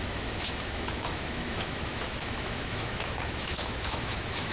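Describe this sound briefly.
Irregular sharp clicks of a small plastic Kinder egg capsule being bitten and knocked about by a small dog.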